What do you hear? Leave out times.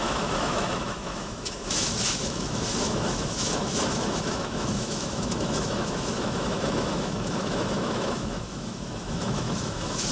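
Hurricane-force eyewall wind howling and buffeting a car, with rain and small debris pelting the body and windshield.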